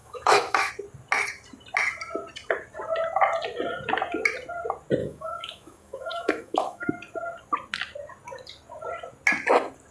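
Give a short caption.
Close-up eating sounds from two people eating spaghetti and fried chicken: wet chewing and lip smacks with irregular sharp mouth clicks, a few louder ones standing out.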